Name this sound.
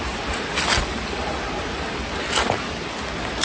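knife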